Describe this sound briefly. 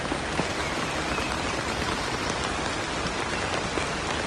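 Steady rain falling on the broad leaves of horse chestnut trees: an even hiss dotted with the ticks of single drops.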